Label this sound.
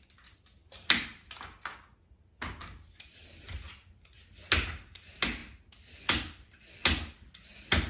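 vegetable peeler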